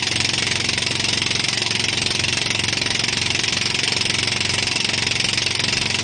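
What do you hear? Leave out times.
Engine of a boat towing a banana boat at speed, running steadily, under a steady rush of wind and water spray.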